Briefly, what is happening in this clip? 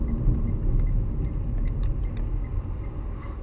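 Car's engine and tyre noise heard from inside the cabin while driving in city traffic.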